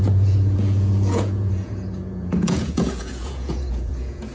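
Perforated metal air-fryer trays knocking and scraping as they are slid onto the oven racks, with a short cluster of clanks about two and a half seconds in. A steady low hum runs underneath and stops about one and a half seconds in.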